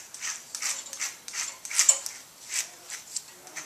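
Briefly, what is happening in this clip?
A grooming brush raked again and again through a long-haired dog's coat, a quick, irregular scratching of strokes, a couple of them sharper than the rest. The brush is working out a waterless cleaning powder that has soaked up the dirt.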